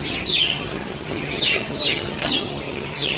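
Small birds chirping: a string of short, high chirps, each falling in pitch.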